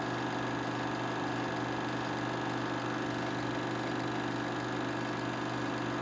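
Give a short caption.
Loud, steady mechanical buzz and hum of 16mm film being run for playback.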